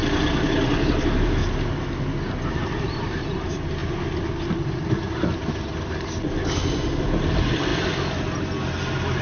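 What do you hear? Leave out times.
Car engine and road noise heard from inside the cabin while driving at low speed: a steady low hum, with a few brief knocks.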